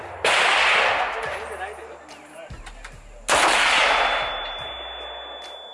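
Three single rifle shots from an AR-15, each a sharp crack followed by a long echo that fades over about two seconds; the shots come roughly three and two and a half seconds apart, slow aimed fire.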